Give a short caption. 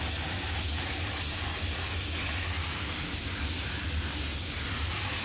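Compressed-air paint spray gun hissing steadily as it lays a light blend coat of silver base coat.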